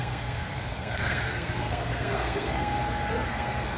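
Steady low outdoor background rumble with a faint thin tone in the later part. The putter's strike on the ball is not clearly heard.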